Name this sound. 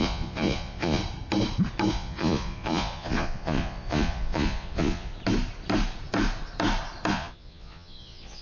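hammer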